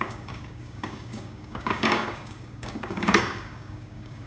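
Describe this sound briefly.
Old rubber refrigerator door gasket being pulled out of its channel in the door liner: scattered rustles, scrapes and light clicks.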